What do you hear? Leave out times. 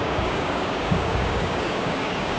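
Steady crowd noise of a baseball stadium between pitches, an even hubbub with a few faint shouts rising over it.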